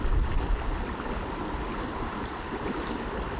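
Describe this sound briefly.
A river running steadily, a constant rush of water.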